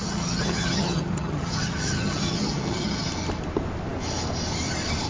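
Spinning reel being cranked to retrieve a lure, a rasping whir that comes in stretches of a second or two with short pauses between, over a steady low hum.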